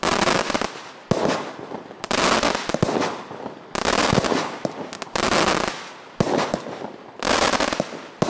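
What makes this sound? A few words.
fireworks cake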